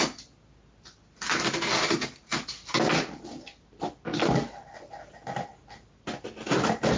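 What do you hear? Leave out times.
Utility knife slicing through corrugated cardboard in a series of scraping strokes.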